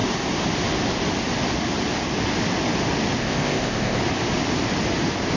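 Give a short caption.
The Spokane River near flood stage, whitewater cascading over falls.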